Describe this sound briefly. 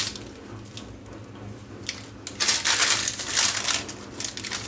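Crust of a freshly baked sesame-topped flatbread crackling and crunching as hands squeeze and tear it apart, with the baking paper beneath crinkling.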